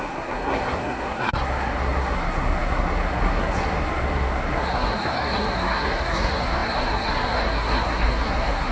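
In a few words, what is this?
sparrow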